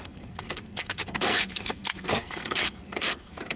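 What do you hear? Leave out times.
Irregular metallic clinks, clicks and scrapes from the sheet-metal housing, screws and tools of an air-conditioner condenser unit being taken apart by hand, its fan grille lifted off.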